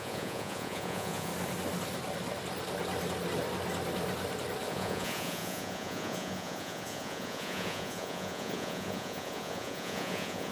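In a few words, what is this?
paper machine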